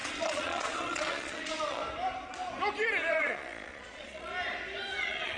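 Raised, indistinct voices of spectators and coaches shouting to the wrestlers, echoing in a gym. The loudest shouts come about two and a half seconds in and again near the end.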